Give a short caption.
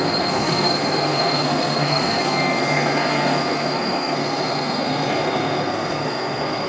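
A distant diesel-hauled passenger train running past: a steady rumble of locomotive and carriages with a thin, high, continuous wheel squeal over it.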